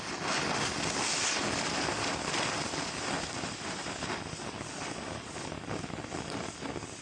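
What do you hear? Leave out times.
Victor oxy-acetylene cutting torch cutting through the steel along the bottom of a shipping container wall: a hiss of flame and cutting jet.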